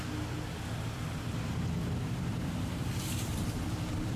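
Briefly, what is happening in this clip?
Road traffic of big pickup trucks rolling by on a street.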